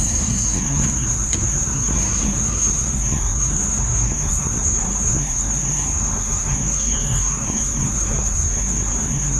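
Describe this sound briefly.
Steady high-pitched drone of insects in the marsh grass, held without a break, over a low rumble.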